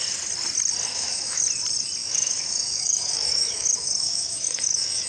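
Insects chirping steadily in a high shrill, with a regular pulse repeating under a second apart, and a few faint clicks.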